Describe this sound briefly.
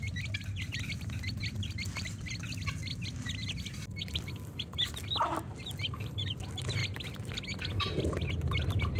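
Chickens feeding on scattered grain: young chicks peeping rapidly and continuously, with occasional clucks from the hens.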